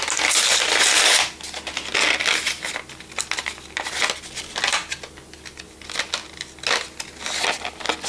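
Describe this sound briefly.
Plastic blister pack with a card backing being pried, torn and crinkled open by hand, in irregular crackles and rips.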